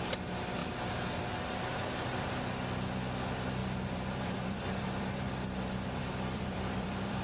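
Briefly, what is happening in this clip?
Piper Warrior III's four-cylinder Lycoming engine and propeller droning steadily in cruise flight, heard inside the cabin.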